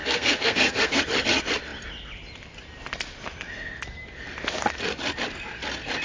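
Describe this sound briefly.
Bahco Laplander folding saw cutting a stop cut into a sweet chestnut log, with teeth that cut on both the push and the pull stroke.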